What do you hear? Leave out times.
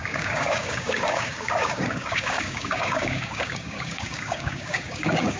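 Shallow water sloshing and splashing as a bamboo-framed triangular push net is shoved through it by people wading.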